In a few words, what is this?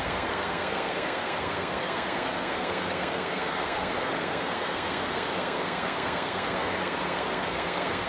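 barn cooling system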